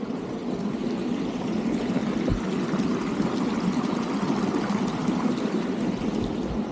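Running water from a water-garden fountain, a steady rushing flow that grows louder about one and a half seconds in and eases slightly near the end.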